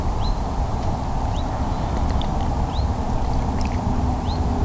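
A small bird's short, high, upward-sweeping calls, repeated about five times at roughly one a second, over a steady low rumble.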